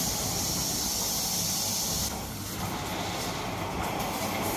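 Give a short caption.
Paper roll bundle packing machine running at speed: a steady mechanical clatter.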